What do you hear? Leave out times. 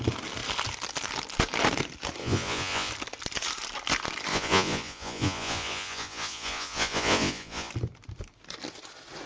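Foil trading-card pack wrappers crinkling, crackling and tearing as packs are handled and ripped open.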